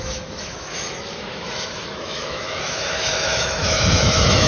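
Twelve-blade 70mm electric ducted fan of an FMS F-16 model jet whining under power: a high steady whine with a fainter lower hum beneath it. The pitch rises a little about one and a half seconds in, and the whine grows louder over the last couple of seconds.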